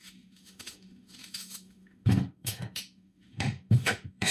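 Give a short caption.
Kitchen knife chopping fruit on a chopping board.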